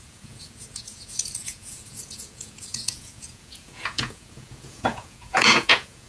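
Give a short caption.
Small fly-tying scissors snipping.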